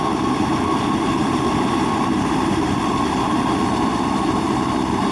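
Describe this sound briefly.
Convair 580's Allison 501 turboprop running during an engine start, its propeller turning.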